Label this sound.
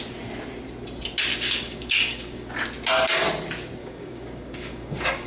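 tape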